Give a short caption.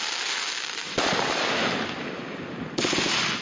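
Aerial firework shells bursting overhead in quick succession.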